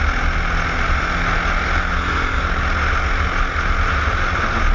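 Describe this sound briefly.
Racing kart engine running hard at speed, heard from an onboard helmet camera, with wind buffeting the microphone in a low rumble.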